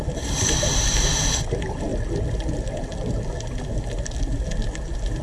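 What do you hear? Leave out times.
Underwater ambience: a steady low rumble of water.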